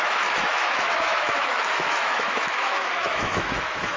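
Audience applauding: dense, steady clapping that eases off slightly toward the end.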